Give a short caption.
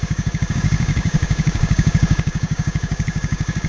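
Skid-steer loader's engine running steadily under load, with a rapid, even low pulsing and a faint steady high whine above it.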